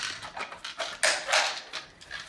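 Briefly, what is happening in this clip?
Plastic toy rifle being handled: a run of clicks, snaps and short rattles as its parts are worked and it is set down and picked up.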